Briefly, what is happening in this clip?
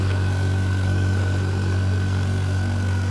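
Parkside PKO 270 A4 24-litre oil-lubricated piston air compressor running loud and steady, its motor and pump giving a deep hum with a high whine on top. Its first run after fitting the oil plug and air filter, likened to a jackhammer.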